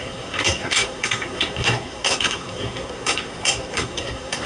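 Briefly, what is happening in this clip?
Allen key clicking and tapping in the head of a bolt as it is turned to loosen it on a Creality CR-10 3D printer's aluminium frame bracket: a string of irregular light clicks.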